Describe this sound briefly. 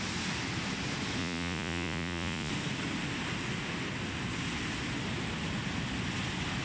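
Loud, steady mechanical noise of factory machinery running.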